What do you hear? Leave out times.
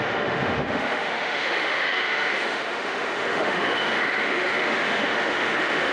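Steady rushing jet engine noise from an Airbus A319 airliner on approach to land.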